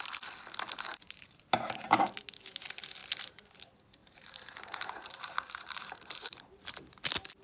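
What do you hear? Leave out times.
Small plastic zip bags of diamond-painting drills being crinkled, torn open and handled, with the tiny resin drills pouring into a glass jar. The rustling comes in irregular bouts with short pauses.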